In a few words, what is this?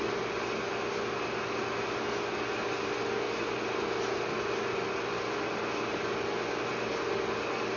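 drone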